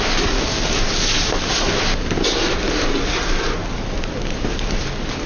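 Rustling and a few light knocks and clicks of objects being handled.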